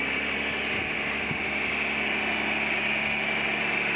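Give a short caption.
1969 John Deere 4520 tractor's six-cylinder turbocharged diesel engine running as the tractor drives, with a steady high whine above the engine note.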